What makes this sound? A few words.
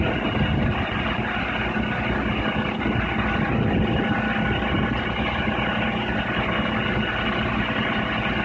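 bus engine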